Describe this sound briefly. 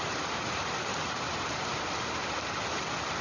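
Heavy rain falling steadily as an even hiss, with scattered faint taps of individual drops.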